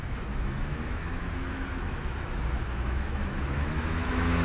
Traffic Sound, Next to the railway
Sony PCM D50+ Soundman OKM II